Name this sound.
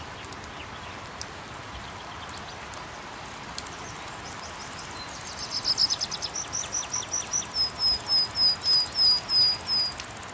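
rain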